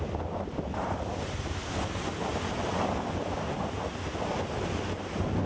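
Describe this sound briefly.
Heavy storm surf crashing and foaming over coastal rocks, with wind buffeting the microphone.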